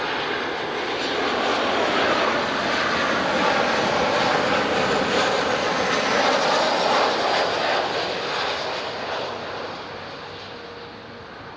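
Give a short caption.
Boeing 737-700 airliner on final approach with its CFM56-7B turbofan engines running, passing low.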